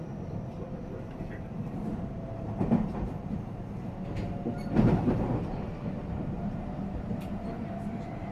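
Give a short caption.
JR West 225-0 series train's Toyo-built IGBT VVVF inverter and traction motors, whining in several parallel tones that climb in pitch as the train accelerates. The wheels give a few sharp clacks over rail joints or points.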